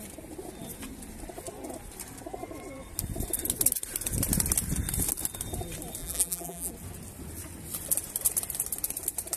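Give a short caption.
Teddy high-flyer pigeons cooing, a string of low repeated calls one after another.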